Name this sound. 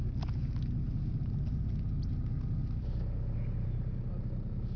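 boat engine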